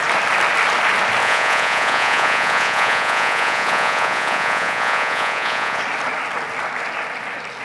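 A hall audience applauding, the clapping steady at first and dying away over the last two seconds or so.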